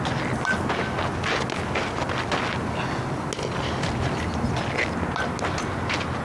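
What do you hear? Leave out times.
A softball fielding drill heard live.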